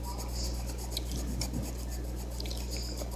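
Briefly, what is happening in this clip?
Pencil scratching on paper in quick, continuous back-and-forth strokes as a coloring-book page is shaded in, with a few light taps, over a low steady electrical hum.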